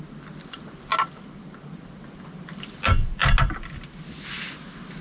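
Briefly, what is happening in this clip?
Beaten egg frying in a rectangular tamagoyaki pan on a portable gas stove as a rolled omelette is made, with repeated sharp taps and scrapes of a utensil against the pan.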